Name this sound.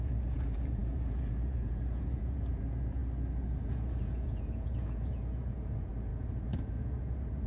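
truck engine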